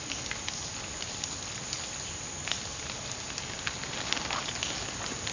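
Wet monsoon forest ambience: a steady, high-pitched insect drone, with scattered light ticks and crackles throughout.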